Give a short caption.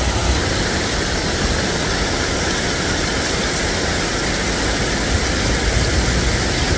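Steady low rumble with an even hiss behind it, outdoor background noise with no distinct events.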